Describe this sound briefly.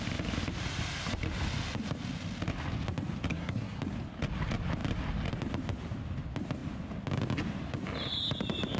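Aerial fireworks shells bursting.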